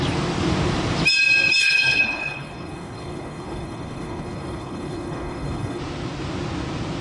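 Electric locomotive's whistle sounded twice in quick succession, a short high-pitched toot about half a second in and a second, slightly longer one right after, over a steady low hum from the standing locomotives that drops away as the whistle ends.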